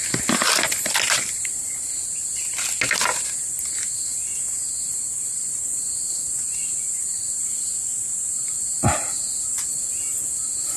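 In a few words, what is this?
undergrowth rustling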